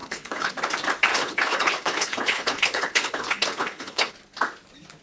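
Audience applauding: a dense run of clapping that starts at once, thins to a few last claps and stops about four and a half seconds in.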